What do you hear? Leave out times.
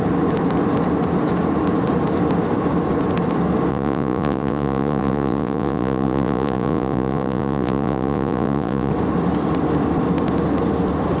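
Steady drone of a jet airliner in cruise flight, heard inside the passenger cabin: engine and airflow noise, even and unchanging throughout.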